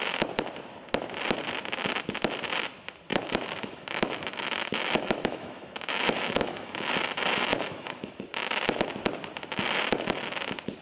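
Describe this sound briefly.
Maxsem MC114 'Golden Spider' 20 mm, 100-shot firework cake firing.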